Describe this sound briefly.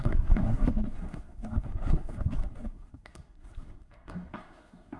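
Handling noise as a microphone is fitted into a foam-lined cardboard box.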